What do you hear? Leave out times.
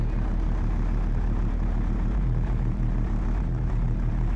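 Car audio subwoofers in a Jeep Grand Cherokee playing a steady, very loud low bass drone during a timed SPL competition run, reading about 144 dB on the meter.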